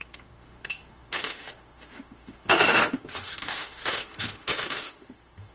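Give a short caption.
Metal transmission parts and hand tools clinking as a Harley-Davidson four-speed transmission's shifter cover is taken apart.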